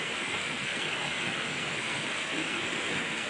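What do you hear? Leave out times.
Steady, loud rushing hiss with no distinct events.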